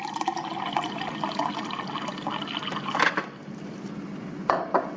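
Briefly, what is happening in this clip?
Water running from a dispenser into a glass tumbler, its pitch rising as the glass fills. After a cut, a spoon clinks rapidly against the glass while stirring a drink mix, over a steady low hum.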